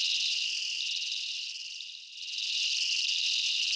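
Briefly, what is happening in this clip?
Insect chorus.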